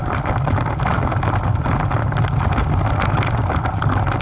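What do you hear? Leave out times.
Wind buffeting the microphone of a camera riding along on a moving bicycle, a steady low rumble, with bicycle tyres crunching and clicking over loose gravel.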